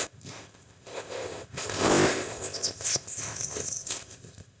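A small finch calling: a few short high chirps, then a buzzy high trill held for under a second. Rustling handling noise on the microphone runs alongside, loudest about two seconds in.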